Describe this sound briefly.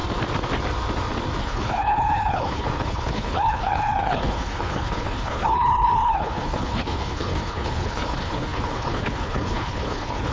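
Steady road and wind noise of a car driving at speed.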